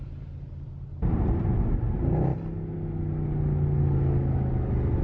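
Mercedes-Benz C63 AMG's 6.2-litre V8 heard from inside the cabin: a low hum, then the engine sound jumps up sharply about a second in as the car accelerates, settling into a steady drone.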